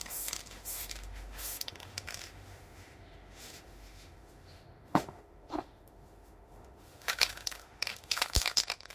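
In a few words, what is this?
spray paint can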